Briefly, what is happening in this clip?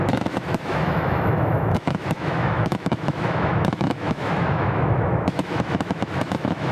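Daytime fireworks display: a dense, unbroken barrage of aerial bursts, rapid bangs and crackle running together over a steady rumble.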